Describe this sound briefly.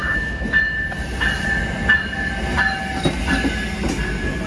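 Amtrak passenger train led by Siemens Charger diesel locomotives arriving at a station, growing steadily louder as it approaches.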